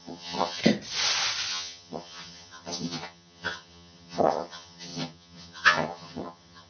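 Diced potatoes and fried minced meat being mixed by hand in a stainless-steel bowl: soft squelches and light knocks against the metal. Short breathy sounds from a person come in between, with a rushing noise lasting about a second, about a second in.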